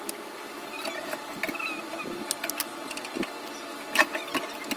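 Scattered light clicks and taps of hand tools and small parts on a laptop's metal-and-plastic base during disassembly, with a sharper cluster of clicks about four seconds in.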